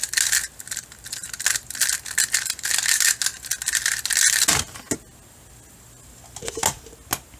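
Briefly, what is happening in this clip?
A Square-1 puzzle being turned fast by hand in a speedsolve: quick bursts of plastic layers scraping and clicking through turns and slices, with short pauses between.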